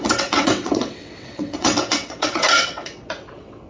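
The metal latch and hinged door of the green section of an LFE traffic signal being unfastened and swung open: two runs of metallic clicks and clanks, the loudest near three seconds in.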